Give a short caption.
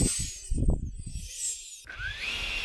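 Electric ducted fan motors on a 3D-printed rocket, whining high.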